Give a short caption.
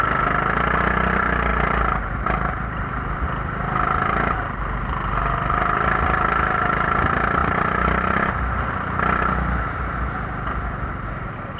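Onboard sound of a racing kart's engine running hard, its note dropping away several times as the throttle is lifted for corners and picking up again on the straights.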